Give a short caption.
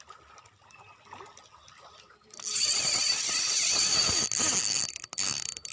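A fishing reel's drag clicking rapidly as line is pulled off, the sign of a hooked fish running.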